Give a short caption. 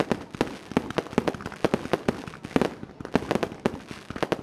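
Twinkle Superstars consumer firework cake firing its shots in quick succession: a dense, continuous stream of sharp pops and bangs as the shells launch and burst.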